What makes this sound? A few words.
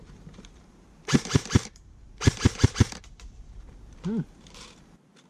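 airsoft gun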